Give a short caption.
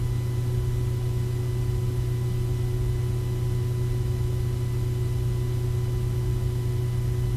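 Desktop PC's cooling fans running under benchmark load.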